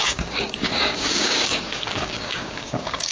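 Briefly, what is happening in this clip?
Close-miked mouth sounds of eating thick, soft French toast topped with cream and berries: wet chewing and small clicks.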